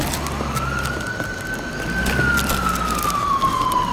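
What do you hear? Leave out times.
A siren wailing, its pitch rising and falling slowly in long sweeps.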